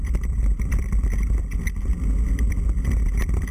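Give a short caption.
Wind rush and rumble on a mountain-bike-mounted action camera's microphone during a fast descent of a dirt trail. It is loud and continuous, with constant small knocks and rattles from the bike and mount bouncing over the rough ground.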